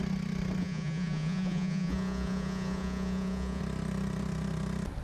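Boat engine running steadily at a constant speed, with a slight change in its note about two seconds in; it cuts off abruptly near the end.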